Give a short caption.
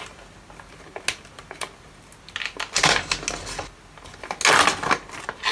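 Plastic bag of mixed nuts being opened and handled, crinkling.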